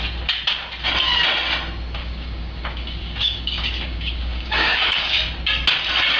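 Countermarch floor loom being worked by hand: shuttles sliding across the warp and the wooden beater knocking the weft into place, in two bursts of rustling and sharp knocks, one at the start and one from about four and a half seconds in.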